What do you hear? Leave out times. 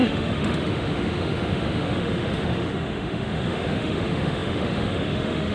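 Steady rush of river water spilling over a weir.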